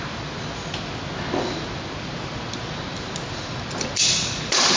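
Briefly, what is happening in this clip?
Wire stripper working on a thin stranded wire.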